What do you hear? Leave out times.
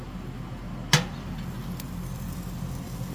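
A steady low, motor-like hum.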